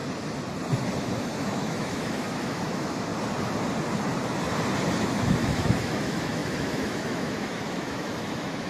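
Baltic Sea surf breaking and washing up a sandy beach, a steady rushing of waves. Wind gusts on the microphone add a couple of short low bumps a little past halfway.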